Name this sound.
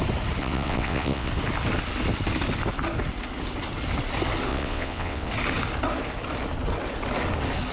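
mountain bike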